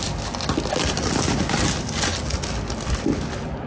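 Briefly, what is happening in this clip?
Clear plastic shrink-wrap being torn and peeled off a cardboard iPad box.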